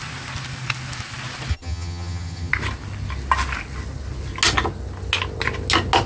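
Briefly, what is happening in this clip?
A wooden spoon knocking and scraping against a cast iron pan, with mussel shells clinking, as the mussels, shrimp and broccoli are pushed out of the pan.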